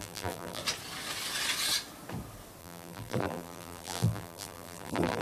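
Rustling and scraping at a wooden cupboard as its door is opened and something is taken out, then three dull thumps about a second apart.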